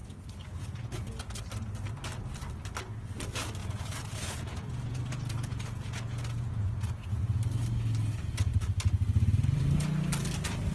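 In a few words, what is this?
traffic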